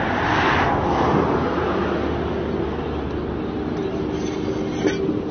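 Road traffic passing close by: a vehicle goes past about half a second in, its noise swelling and fading, then a steady engine hum with a sharp click near the end.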